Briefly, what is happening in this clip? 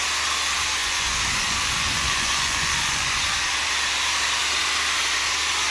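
Wax being sprayed onto a car from a car-wash spray lance.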